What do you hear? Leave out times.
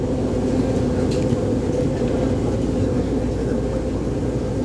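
Steady running noise of a passenger train heard from inside the carriage while it travels at speed, a constant rumble and hum with a few faint ticks.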